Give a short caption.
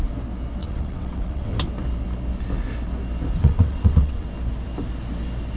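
Steady low workshop hum, with two light clicks and a few soft knocks from a hand reaching among the hoses and wiring of a jet ski's engine bay.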